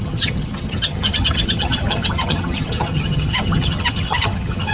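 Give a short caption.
Night chorus at a waterhole: frogs and insects calling, with a steady high-pitched chirring and rapid trains of clicking pulses, plus scattered single clicks.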